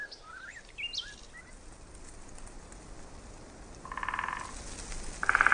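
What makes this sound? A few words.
frogs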